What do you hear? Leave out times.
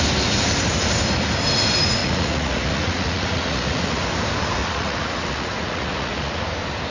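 Rolling noise of a Norfolk Southern mixed freight train's last cars going away, a steady rumble that slowly fades as the train recedes.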